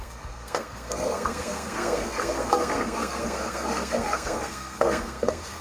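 Onion and ginger-garlic paste frying in hot oil, sizzling as a slotted metal spoon stirs them and scrapes the pan. The sizzle grows louder about a second in.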